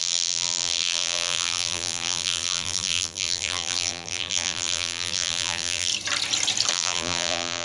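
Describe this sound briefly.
Half a jug of water poured into a pan of hot fried tomato-onion masala.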